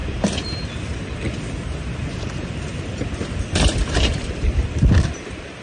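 Wind rumbling on the microphone, with a few short knocks and rustles about four seconds in and a louder one about five seconds in.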